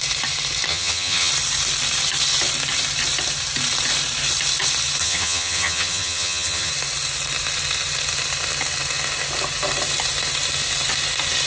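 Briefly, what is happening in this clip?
Chopped onion and bell peppers sizzling as they fry in a hot pan, with a steady hiss. Chopsticks scrape and tap against the plate and pan as the vegetables are pushed in and stirred.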